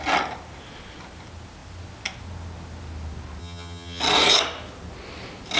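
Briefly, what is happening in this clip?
A steel scribe scratching lines across a thin steel plate to mark it out, in several short strokes.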